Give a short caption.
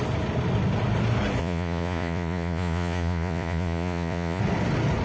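Inside a minibus driving slowly through street traffic: steady engine and road noise in the cabin.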